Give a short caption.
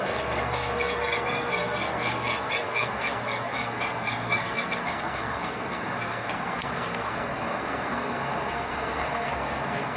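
Night-time animal chorus.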